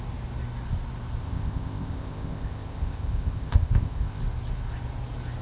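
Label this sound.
engine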